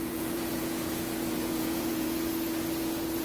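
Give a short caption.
Thermwood CNC router running steadily while its spindle mills grooves into a stacked workpiece.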